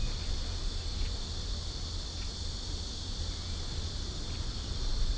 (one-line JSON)
{"title": "Gengxin Rd., Toucheng Township - Small towns", "date": "2014-07-07 14:20:00", "description": "Small towns, Birdsong, Very hot weather, Traffic Sound", "latitude": "24.90", "longitude": "121.86", "altitude": "14", "timezone": "Asia/Taipei"}